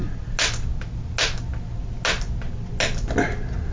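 Four sharp snaps, a little under a second apart, as stiff plastic packaging wrap is bent and worked at by hand with a plastic card to get it open.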